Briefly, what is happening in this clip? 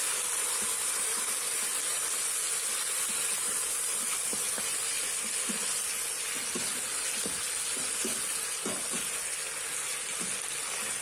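Spiced chicken pieces sizzling in an Instant Pot's stainless steel inner pot while being stirred with a wooden spoon, a steady frying hiss with occasional light scrapes and knocks of the spoon against the pot.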